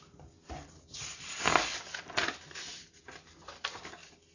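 Sharp knife blade slicing through a hand-held sheet of paper in a sharpness test: a few quick papery rasps with the sheet rustling, the loudest cut a little under two seconds in.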